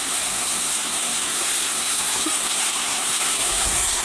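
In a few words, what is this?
waterfall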